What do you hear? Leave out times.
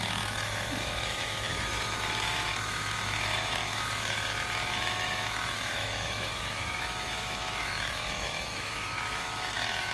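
Premier One electric sheep-shearing clippers running steadily as they cut through a ram's fleece.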